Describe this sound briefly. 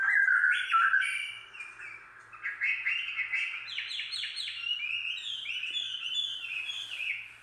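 Rats squeaking in quick runs of high chirps and short sliding squeals, typical of rats squabbling over food.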